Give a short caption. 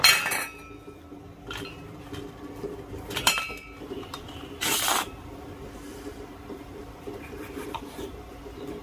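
Small kitchen knife cutting onion and tomato on a round wooden chopping board: scattered sharp clicks and knocks of the blade on the board, irregularly spaced.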